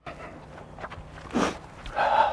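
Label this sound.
horse breathing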